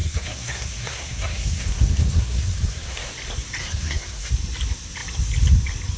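Footsteps through pasture grass, with an uneven low rumble of handling or wind noise on the phone microphone.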